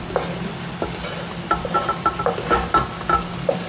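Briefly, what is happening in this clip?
Wooden spatula stirring a thick masala in an aluminium pot, with frequent sharp knocks and scrapes against the pot over a low frying sizzle.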